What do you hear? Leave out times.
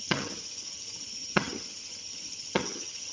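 Fireworks shells bursting.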